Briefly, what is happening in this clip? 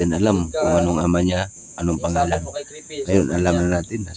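Steady high-pitched chorus of crickets, running unbroken under people's voices.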